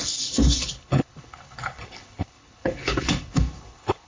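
Water pouring into a glass blender jar of soaked oats, stopping just under a second in with a knock. About three seconds in, a few knocks and clatter as the blender's plastic lid is fitted onto the jar.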